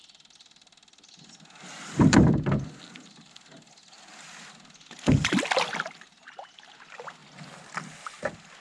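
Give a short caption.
Canoe being paddled: soft water swishes from the paddle strokes, broken by several irregular knocks of the paddle or gear against the canoe hull.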